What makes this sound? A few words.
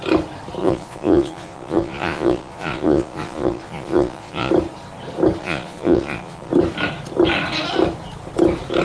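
pig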